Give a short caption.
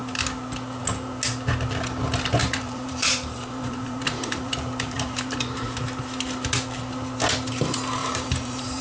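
Scattered clicks and taps from a Sony DCR-TRV340 Digital8 camcorder being worked by hand just after powering up, its buttons and mechanism operated.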